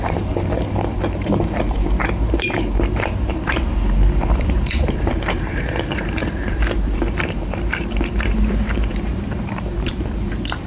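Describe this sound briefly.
Close-miked chewing of gyurza dumplings, with wet mouth clicks and smacks scattered throughout.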